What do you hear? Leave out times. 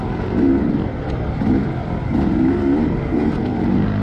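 Dirt bike engine, heard close from the bike itself, revving up and down again and again as the throttle is opened and closed through the trail's turns.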